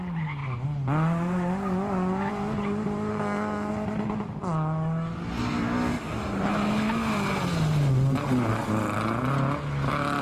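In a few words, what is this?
rally car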